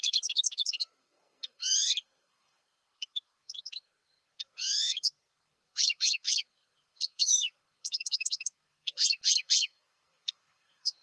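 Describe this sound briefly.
European goldfinch singing.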